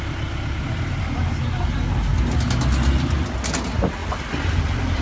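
Truck engine running under load with road noise, heard from the open cargo bed of the moving truck; a sharp knock or rattle about three and a half seconds in.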